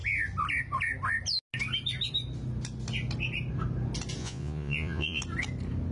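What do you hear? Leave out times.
White-rumped shama singing non-stop: rapid, varied phrases of whistles, slurred notes and chatters.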